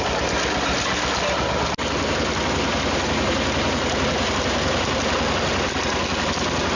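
Road roller's engine running steadily with an even, pulsing chug. The sound cuts out for an instant about one and a half seconds in.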